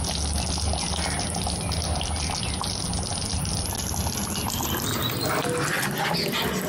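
Wooden spatula stirring thick simmering curry gravy in a steel pan: faint wet squelches and a few soft knocks, busier in the last couple of seconds.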